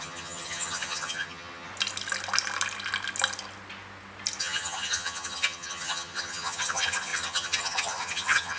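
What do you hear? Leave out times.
A stream of urine splashing into a plastic bottle.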